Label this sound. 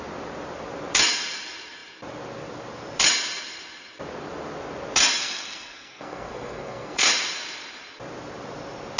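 air rifle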